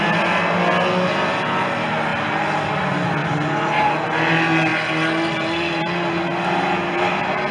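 Several hot saloon stock car engines running hard at racing speed, their notes overlapping and rising and falling in pitch as the cars lap the oval.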